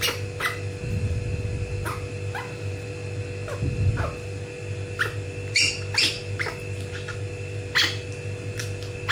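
Baby monkey giving short, high-pitched squeaks, about a dozen, with two louder ones past the middle, over a steady electrical hum.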